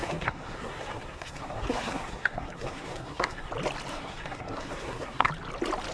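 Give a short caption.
A canoe being paddled on calm open water: irregular soft splashes and drips of the paddle, with water lapping at the hull.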